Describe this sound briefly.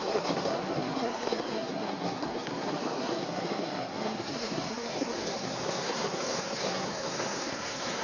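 Rough, wind-whipped estuary water with waves breaking and splashing against a stone sea wall, under a constant rush of strong wind.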